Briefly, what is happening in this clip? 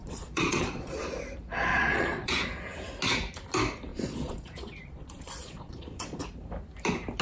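Eating sounds: noodles slurped and chewed, with scattered short clicks of chopsticks and forks against plates.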